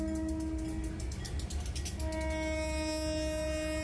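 Locomotive air horn, a Leslie RS-3L on the lead C40-8, blowing two blasts: the first ends about a second in, the second starts about two seconds in and is held. The low rumble of the train's diesel engines runs beneath.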